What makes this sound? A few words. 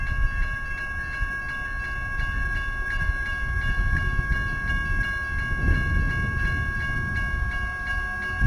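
train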